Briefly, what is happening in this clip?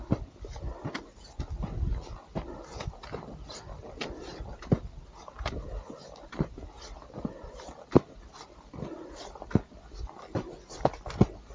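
Footsteps and trekking-pole strikes in snow on a steep climb.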